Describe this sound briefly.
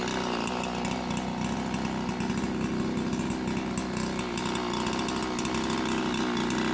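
Ported big-bore Husqvarna 372XP two-stroke chainsaw idling steadily.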